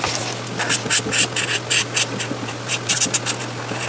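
Felt-tip 'Magic Color' marker scratching across the paper of a coloring booklet in quick short colouring strokes, about four a second, starting about a second in.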